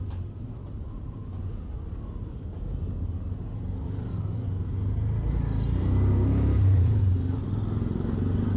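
Street traffic: a motor vehicle's engine rumbling past, growing louder to a peak about six and a half seconds in, then easing slightly.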